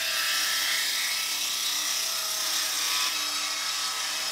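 Table saw blade ripping steadily through an oak board stood on edge, resawing it in a shallow pass; faint and even.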